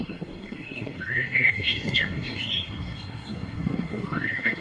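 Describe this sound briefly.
Small birds chirping: many short, quick chirps that rise and fall in pitch, coming in scattered clusters over a steady background hiss.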